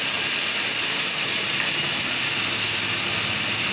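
Chopped onions and cashews sizzling steadily in hot oil in a wide pan.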